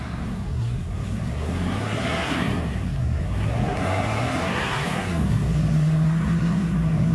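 Dodge Ram 2500 Power Wagon's 6.4-litre HEMI V8 revving up and down several times as the truck drives hard through deep snow, with a hiss of spinning tyres throwing snow twice. The revs are then held high and steady for about two seconds before dropping off near the end.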